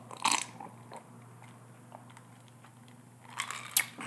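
Close-miked drinking from a glass: soft sips and swallows, with a short breathy burst about half a second in. Near the end comes another burst and a sharp click.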